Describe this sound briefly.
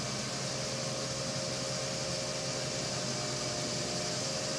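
Magirus aerial ladder fire truck's diesel engine running steadily at constant speed: a continuous hum with a steady hiss above it.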